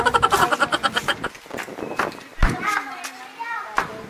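Young girls' high voices: a loud, rapidly pulsing vocal burst at the start, then a sharp knock about two and a half seconds in, followed by a short pitched call.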